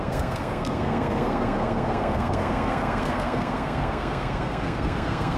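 City street traffic: a steady low rumble with a vehicle passing, swelling in the middle and easing off again.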